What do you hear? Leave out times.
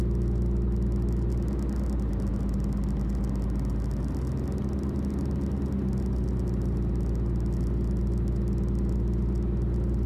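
Car engine and tyre noise heard from inside the cabin while driving along a highway, a steady low drone.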